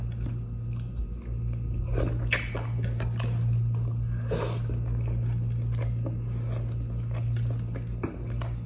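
A person chewing and biting crunchy scorched rice crust (dukot), with a few short crisp crunches scattered through, over a steady low hum.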